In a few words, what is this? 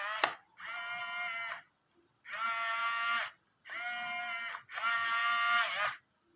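gear motor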